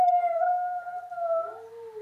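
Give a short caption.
Border terrier howling: two long howls, the first held fairly level.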